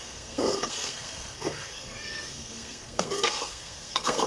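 Metal spatula scraping and stirring diced chicken and vegetables in a steel wok, a few separate strokes about a second apart, over a faint sizzle.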